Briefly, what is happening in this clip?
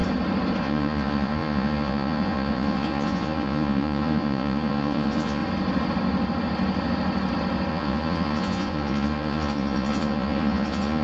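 Hino Blue Ribbon RC monocoque bus's diesel engine running steadily, with occasional light clicks over the drone.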